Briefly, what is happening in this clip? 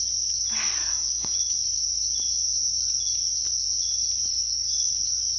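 Night insect chorus.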